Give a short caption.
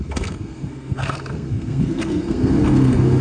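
Small electric motor of a toy RC car running, its wheels spinning on gritty ground while the car is stuck.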